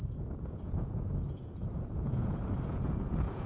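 Low, gusty rumble of wind, deep and unsteady, with little high-pitched content.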